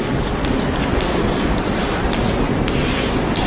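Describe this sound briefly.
Chalk writing on a blackboard: a string of short scratches and taps as letters are written by hand.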